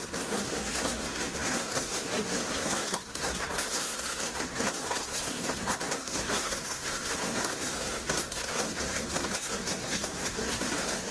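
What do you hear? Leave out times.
SSI M85 dual-shaft shredder running steadily, with a dense continuous clatter of knocks and crunches.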